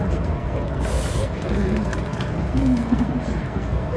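Steady low rumble of a moving Amtrak Auto Train heard from inside the passenger car, with a brief hiss about a second in and a few quiet murmured words.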